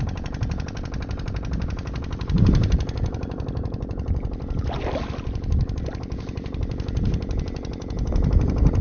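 Fishing reel clicking in a fast, even rattle while a hooked carp is played in close to the bank.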